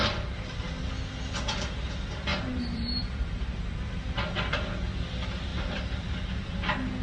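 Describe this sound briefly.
Heavy earthmoving machinery at work: a crawler bulldozer's diesel engine running steadily under load, with repeated metallic clanks and knocks at irregular intervals from its steel tracks and the rocks being shoved.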